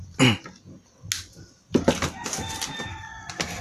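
A rooster crowing in the background through the second half, a held call with several steady pitches. Under it, small clicks and rattles of a wired amplifier chassis being handled. A single sharp snip about a second in, like a cable-tie tail cut with side cutters.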